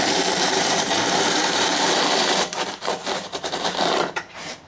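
Notched trowel scraping through wet cement-based tile adhesive on a wall, combing it into grooves: a continuous rasp, then several shorter separate strokes from about two and a half seconds in, dying away near the end.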